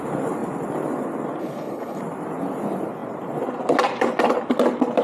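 Landyachtz Dinghy cruiser skateboard rolling with a steady rumble of its wheels on pavement. About two-thirds of the way in comes a quick run of about a dozen sharp clacks, the loudest sounds here, as the wheels cross the joints of paving slabs.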